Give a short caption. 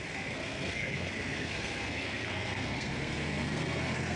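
Indistinct voices mixed with vehicle engine and traffic noise.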